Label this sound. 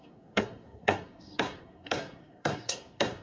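knocking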